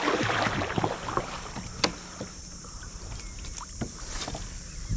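Kayak paddle splashing through the water for the first second or so, then a few sharp clicks as a spinning rod and reel are handled, with wind on the microphone.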